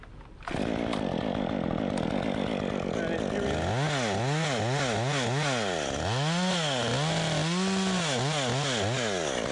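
Top-handle chainsaw starting up about half a second in and running. From about three and a half seconds in, it is revved up and down over and over, roughly twice a second, with the revving easing off near the end.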